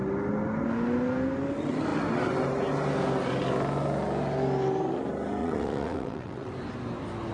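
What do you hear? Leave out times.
High-performance car engines accelerating away, the engine note climbing in repeated rising sweeps.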